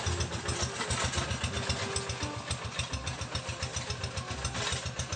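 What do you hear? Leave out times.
Single-cylinder diesel engine of a two-wheel hand tractor chugging steadily with a fast even beat while pulling a trailer loaded with sacks.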